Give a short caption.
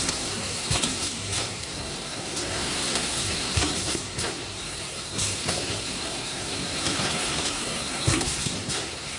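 Automatic dropper-bottle filling and capping machine running.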